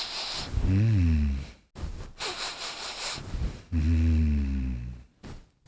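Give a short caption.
A man breathing in deeply through a T-shirt held over his face, sniffing the fabric, with two long, low voiced exhales.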